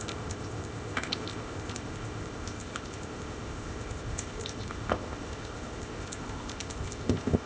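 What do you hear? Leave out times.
Burger patties frying in a pan, crackling with many small scattered pops, with a few louder knocks of kitchen utensils over a steady low hum.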